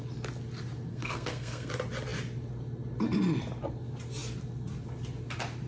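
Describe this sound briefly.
Scattered clicks and light clatter of seasoning containers being handled over a steady low hum.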